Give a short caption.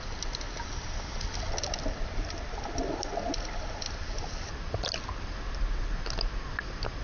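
Underwater ambience picked up by a submerged camera: a muffled low rumble of moving water with many faint scattered clicks and crackles, broken by a few short, louder gurgling swishes.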